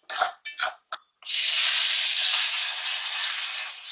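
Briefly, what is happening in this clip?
A spoon scraping and clinking against a metal pot as semolina is stirred and roasted.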